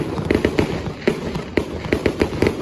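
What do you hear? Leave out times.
Aerial fireworks at the finale of a display.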